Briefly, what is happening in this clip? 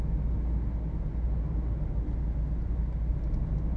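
Steady, heavy low rumble of road and wind noise from a moving vehicle.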